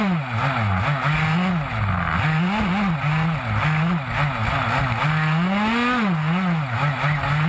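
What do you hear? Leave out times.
HPI Baja 5B SS 1/5-scale buggy's small two-stroke petrol engine, heard up close from a camera mounted on the car. It idles steadily.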